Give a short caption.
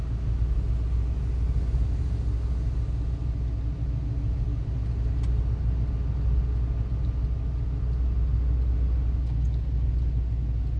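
Steady low road and engine rumble inside a moving vehicle's cabin on a wet motorway.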